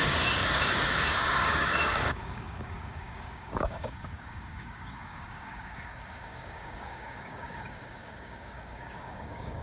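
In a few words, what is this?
passenger train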